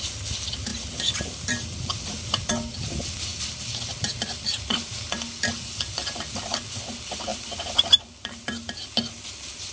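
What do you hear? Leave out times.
Ground pork frying and sizzling in oil in a steel wok as a metal spatula stirs and scrapes it, with frequent small clicks of the spatula on the pan.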